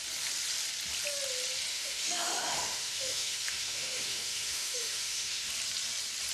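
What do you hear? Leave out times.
Small chicken pieces frying in a pan of oil and their own juices, a steady sizzling hiss, while a silicone spatula stirs them about.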